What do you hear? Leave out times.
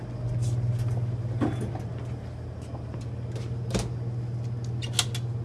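A lab incubator's door is opened and the tubes are handled inside it: several clicks and knocks.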